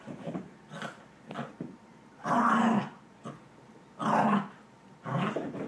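Dog growling in play over a ball, in a series of short growls about a second apart, the longest three in the second half.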